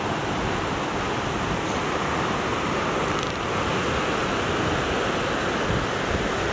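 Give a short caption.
Ocean surf washing up a sandy beach, a steady rushing noise.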